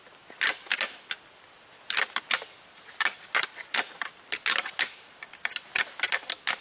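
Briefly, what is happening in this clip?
A pair of deer antlers clashed and ground together by hand: rattling to imitate two bucks sparring. It comes in bursts of sharp clacking with short pauses between them.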